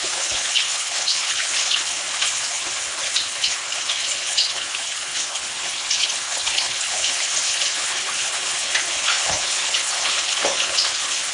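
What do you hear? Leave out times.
Chicken frying in hot oil: a faint, steady sizzle with frequent small, irregular pops and crackles.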